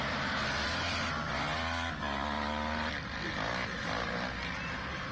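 A pack of racing quad bikes (ATVs) running hard together, a loud dense engine drone with the pitches of individual engines rising and dropping as they accelerate and shift.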